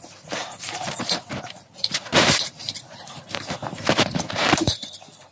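Large metal scissors snipping through a sheep's thick fleece during hand shearing: a handful of sharp, irregular snips.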